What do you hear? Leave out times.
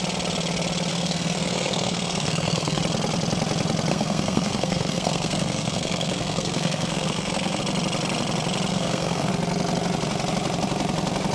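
1956 Riptide Fisherman two-stroke outboard motor running steadily with its propeller in a test barrel of water.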